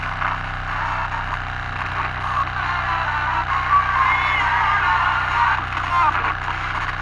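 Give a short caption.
Small pocket transistor radio playing through its tiny speaker as it is tuned.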